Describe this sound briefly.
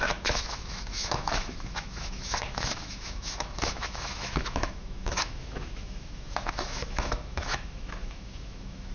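Tarot cards being shuffled by hand: a run of irregular, light clicks and slaps of card on card.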